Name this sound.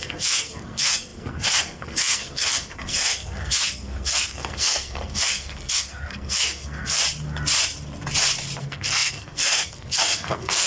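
broom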